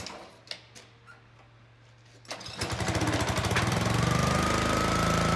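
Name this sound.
pressure washer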